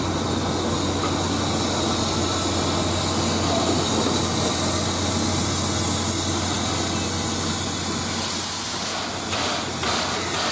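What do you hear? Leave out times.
Steam locomotive C56 160 letting off steam with a steady hiss.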